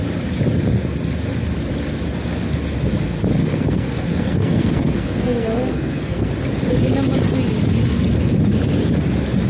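Floodwater rushing and splashing continuously along the side of a vehicle as it ploughs through a flooded street, with irregular surges of the bow wave.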